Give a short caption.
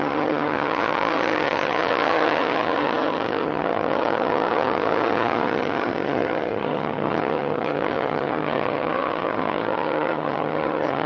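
Motor vehicle engines running loud and steady, their pitch slowly wavering up and down.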